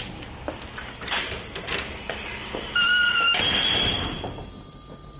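Clicks and rattles of keys and a metal door being handled, then a brief squeak and a loud bang that rings out for about a second, as a steel hangar door swings and shuts.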